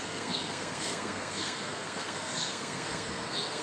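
A small bird chirping faintly in the background: a short, high chirp about once a second over a steady low hiss.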